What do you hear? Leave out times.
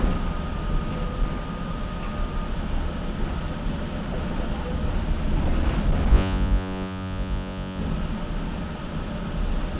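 Tatra KT8D5 articulated tram running along the track, heard from inside the passenger saloon: a steady rumble of wheels on rails under a steady high whine.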